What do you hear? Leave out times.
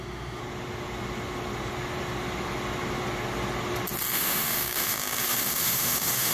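Robot-held MIG welding torch arcing on steel.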